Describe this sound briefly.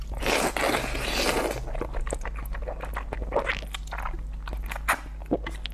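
Close-up eating sounds: thick noodles in black bean sauce being slurped and chewed, with a few long slurps spread through and many short wet mouth clicks and smacks of chewing between them.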